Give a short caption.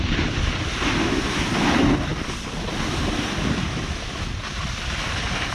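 Wind rushing over an action camera's microphone, mixed with a snowboard scraping and hissing over packed snow during a downhill run, with the noise surging and easing as the rider turns.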